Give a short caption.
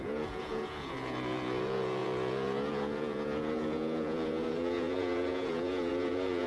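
Grass kart engine revving hard under load.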